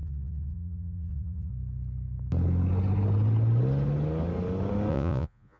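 Mercedes-Benz car engine heard from inside the cabin, first running steadily at low revs, then accelerating with its pitch rising for a few seconds. It cuts off suddenly near the end.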